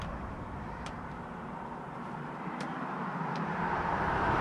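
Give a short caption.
Highway traffic passing close by.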